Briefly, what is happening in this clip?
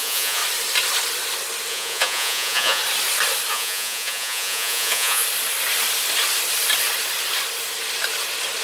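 Chicken pieces sizzling in a black wok while a metal spatula stirs and scrapes them around the pan, a steady frying hiss with frequent sharp scrapes and clicks.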